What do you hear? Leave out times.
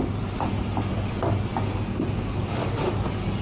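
A meat cleaver chopping marinated goose intestines on a plastic cutting board.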